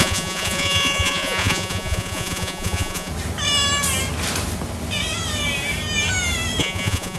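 Young tabby kitten meowing about four times: a long call about half a second in that falls at its end, a short one near the middle, then two more close together, as it greets its owner coming home.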